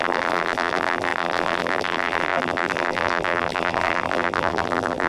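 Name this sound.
applause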